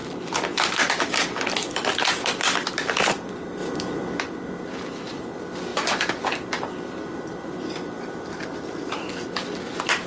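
Plastic snack packet crinkling and rustling as it is handled and shaken out. It comes in two spells of rapid crackles: the first starts about half a second in and lasts a few seconds, the second is shorter and comes about six seconds in.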